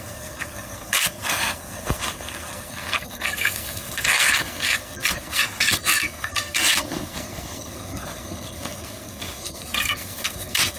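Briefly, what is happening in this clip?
Snow shovel digging into packed snow: the blade scraping and crunching in irregular strokes as snow is cut and lifted out.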